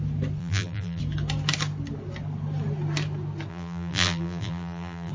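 Small clicks and rustles of fingers peeling the wrapper off a roll of printer paper, with one brief louder rustle about four seconds in, over a steady low hum.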